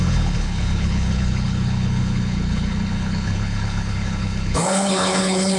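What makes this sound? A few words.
jigsaw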